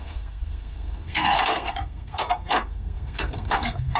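Metal hardware being handled at a graphics card's mounting bracket in a steel PC case: a run of short scrapes and clicks with a ratchet-like rasp, as the card is secured in place.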